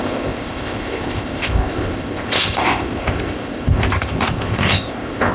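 Chef's knife cutting through a small watermelon on a plastic cutting board: sharp knocks and cracks as the rind splits and the blade meets the board, a pair about halfway through and a few more a second or so later.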